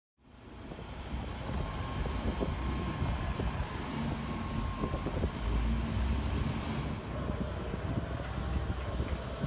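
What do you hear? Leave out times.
Wheeled excavator's diesel engine running with a steady hydraulic whine as it digs and lifts soil with its bucket.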